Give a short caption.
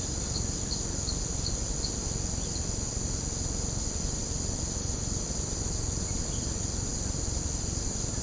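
Insects trilling steadily at a high pitch.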